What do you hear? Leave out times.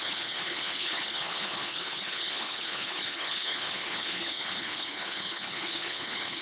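Moll Regal envelope folder-gluer line running steadily, a constant hiss from its belts, rollers and air with a faint steady hum underneath.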